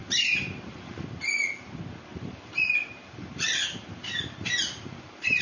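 Caged green parakeet giving a series of about seven short, harsh squawks a second or so apart, over a low background rumble.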